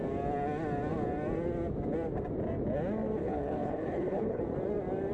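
50cc two-stroke minibike engine running hard under the onboard camera, its note rising and falling as the rider works the throttle over the rough track.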